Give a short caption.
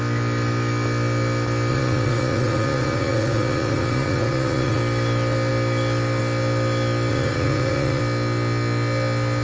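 American Standard packaged heat pump ending a defrost cycle. The compressor hums steadily.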